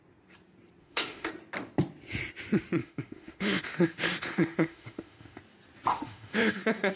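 People laughing hard in quick repeated bursts, starting about half a second in, with a few sharp clicks among them.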